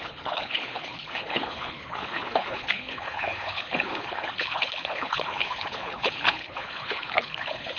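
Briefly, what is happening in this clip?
Footsteps splashing and sloshing through a shallow, stony creek as people wade along it, an uneven run of splashes.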